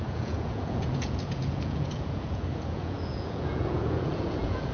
Wollankstraße, Berlin, Deutschland - Wollankstraße, Berlin - backyard between garages, children shouting, passers-by, siren, airplane, flies
Wollankstraße, Berlin - Backyard between garages, children shouting, passers-by, siren, airplane, flies.
[I used the Hi-MD-recorder Sony MZ-NH900 with external microphone Beyerdynamic MCE 82]
Berlin, Germany, 13 October 2012, ~13:00